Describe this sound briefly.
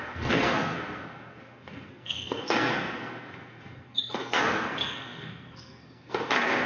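A long squash rally on a glass court.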